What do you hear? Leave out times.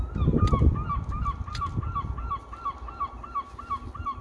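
Geese honking.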